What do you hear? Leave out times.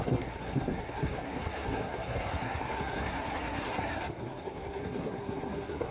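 Engine of a rail-mounted inspection vehicle running steadily on the bridge track, with a few light knocks.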